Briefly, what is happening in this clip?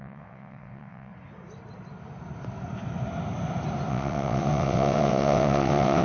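A train passing by.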